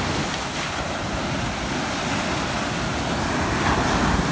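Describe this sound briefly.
Ocean surf washing onto a sandy beach, with wind buffeting the microphone.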